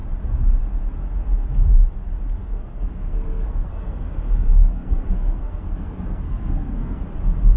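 Car travelling at highway speed: a low, uneven rumble of road and wind noise that swells and fades.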